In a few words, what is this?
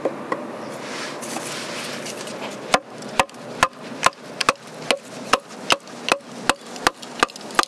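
chopping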